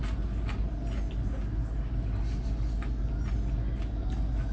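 A man chewing crisp fried fish, with scattered small crunches and mouth clicks, over a steady low rumble.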